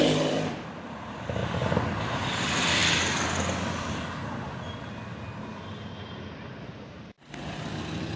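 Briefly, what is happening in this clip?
Performance car engines revving and accelerating past on a city street, with the engine pitch climbing and falling.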